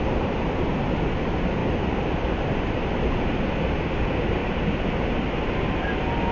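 Flowing creek water making a steady, even rushing sound.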